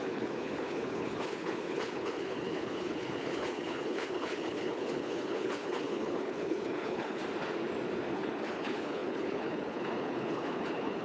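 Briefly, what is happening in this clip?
R160 subway train pulling out of the station.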